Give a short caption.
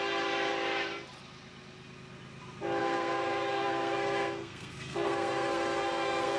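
Approaching freight locomotive's air horn sounding a several-note chord in the grade-crossing pattern: long, long, short, long. This is the warning for a road crossing ahead.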